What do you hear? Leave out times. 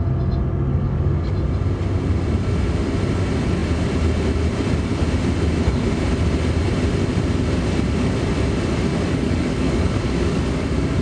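Train running at speed, heard from the driver's cab.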